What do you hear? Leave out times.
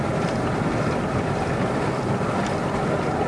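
Miniature 10¼-inch gauge steam train running along the line, heard from an open carriage just behind the locomotive: a steady rumble and rattle of wheels on the track.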